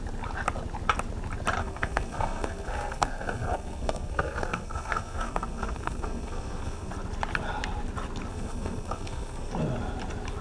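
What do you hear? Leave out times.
A dog licking and chewing cat food out of a small tin can, with many irregular wet clicks and taps of tongue and teeth against the can, over a steady low rumble.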